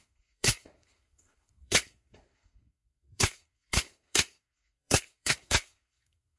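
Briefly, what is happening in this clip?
A suppressed 9mm AR-style pistol with an Xcaliber Seafire Diamond suppressor fires about thirteen single semi-automatic shots at an uneven pace.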